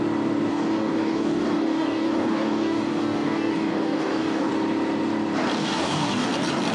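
60 hp outboard motor pushing a panga at steady cruising speed, a steady drone that holds one pitch. From about five and a half seconds in, a loud rushing hiss of water and spray along the hull joins it.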